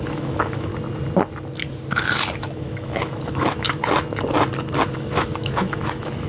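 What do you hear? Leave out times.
Close-miked eating by hand: chewing and wet mouth clicks and smacks over rice mixed with mashed bhorta.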